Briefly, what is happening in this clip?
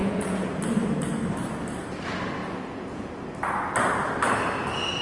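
Table tennis ball striking the table and rackets: repeated sharp ringing clicks, in runs of rally play.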